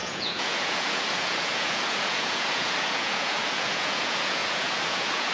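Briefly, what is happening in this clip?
Steady rush of a forest stream.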